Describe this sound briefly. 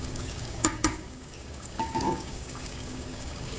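A spatula stirring a wet broad-bean curry in a stainless steel pot, with a few sharp knocks of utensil on metal.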